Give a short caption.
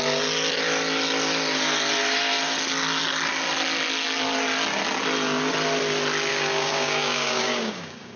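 Tube-frame off-road buggy's engine revving hard as it races round a dirt course, the pitch climbing and falling again and again as it accelerates and backs off.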